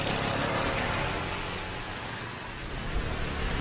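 Motor scooter engine running and fading as it rides away. About three seconds in, it grows louder again with an uneven rise and fall.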